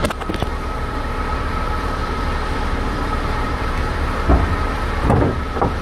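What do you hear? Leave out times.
Truck engine idling.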